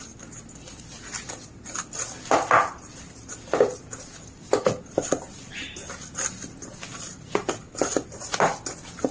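Hands kneading a grated potato and paneer mixture in a stainless steel bowl: soft squishing of the mash with irregular short clicks and scrapes of fingers against the steel bowl.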